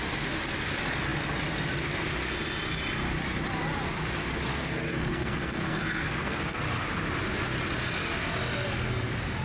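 Steady road traffic noise from passing vehicles, with a single short click near the end.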